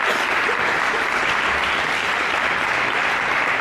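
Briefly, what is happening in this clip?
Audience applauding: steady, dense clapping from a full hall.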